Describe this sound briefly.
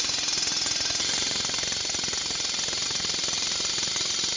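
Propane torch hissing faintly on a rusted exhaust-manifold bolt.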